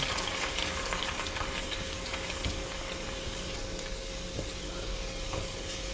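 Chopped garlic sizzling and crackling in hot oil in an iron kadai. It is loudest at first and settles to a steady sizzle.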